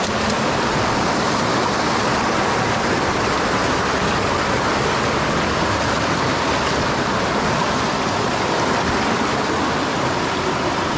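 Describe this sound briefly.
Steady rush of a shallow mountain stream running over rocks and riffles, an even wash of water noise.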